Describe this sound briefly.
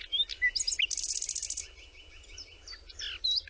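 Songbirds singing.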